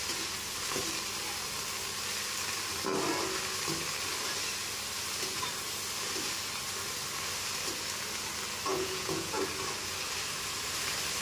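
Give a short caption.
Shredded cabbage with green peppers and potato sizzling steadily as it stir-fries in a metal kadhai. A few times the spatula scrapes and knocks against the pan.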